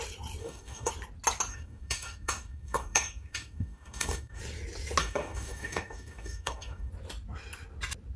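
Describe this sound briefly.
Metal spoons and chopsticks clinking against ceramic bowls and a steel stew pot during a meal, many small separate clinks.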